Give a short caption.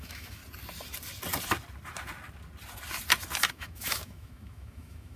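Paper pages of a handmade collage journal being turned and handled, with rustling and crinkling as a folded paper form is opened.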